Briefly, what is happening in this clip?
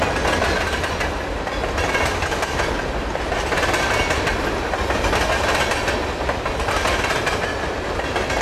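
Mixed freight train rolling past at steady speed: the continuous rumble and rattle of its cars' wheels on the rails, with a regular clack as wheelsets cross rail joints.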